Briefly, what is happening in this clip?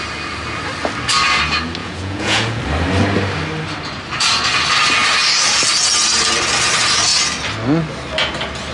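Metal clinks and knocks.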